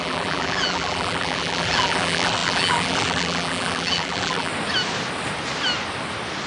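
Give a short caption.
Surf breaking on a beach: a steady wash of waves, with many short, high bird calls scattered through it.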